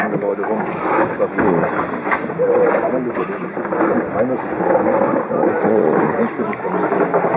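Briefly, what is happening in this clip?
Background chatter of several people talking at once.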